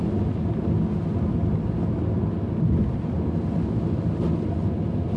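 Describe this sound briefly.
Inside a car driving on a rain-soaked highway: a steady rumble of tyres and wind.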